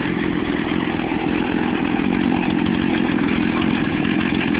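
Chainsaw running steadily and faintly, growing a little louder over the few seconds.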